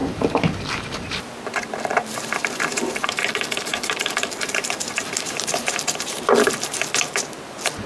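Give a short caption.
Scattered light knocks and clicks of hand work on parts and tools.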